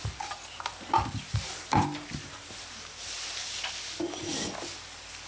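Two sharp knocks, the loudest near the start and another about one and a half seconds in, with a few fainter knocks and faint murmured voices between them.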